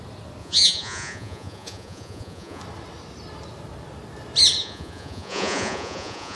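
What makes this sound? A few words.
parakeet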